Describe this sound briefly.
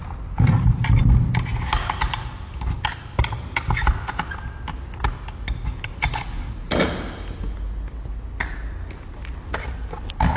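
Clicks and knocks of tools and parts being handled.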